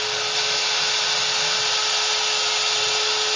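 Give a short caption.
CNC router spindle running at a steady pitch while a V-carving bit makes light, shallow passes into MDF, a constant whine over hiss.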